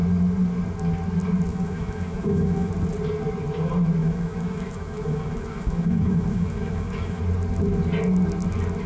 Anykščiai, Lithuania, railway bridge unheard
sound exploration of old railway bridge: contact microphones and electromagnetic antenna